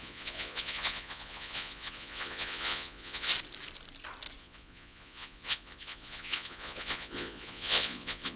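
Bible pages being leafed through and turned by hand, papery rustling and crinkling in irregular strokes, thickest in the first few seconds, then a few separate louder page turns, as a passage is looked up.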